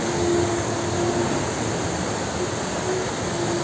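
Waterfall cascading down a rock face: a steady, even rush of falling water, with a faint low tone coming and going underneath.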